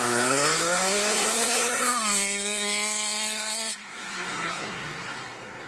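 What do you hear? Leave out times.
1/5-scale RC car's two-stroke engine revving up and down as the car is driven, its high buzzing pitch rising and falling several times.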